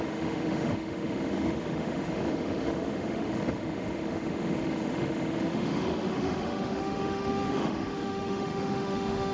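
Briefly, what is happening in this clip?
HobbyKing Bix3 trainer's electric motor and pusher propeller whining in flight, heard from on board over a rush of air.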